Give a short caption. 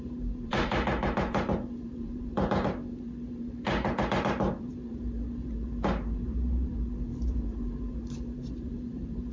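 A knife cutting through chilled cake, its blade tapping the hard surface underneath in short rapid runs of taps, with pauses between the runs.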